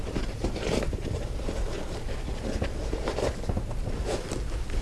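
Hands handling a leather Nike SB Dunk High sneaker: soft rustling, with a few faint scrapes and clicks as fingers work around the collar and laces.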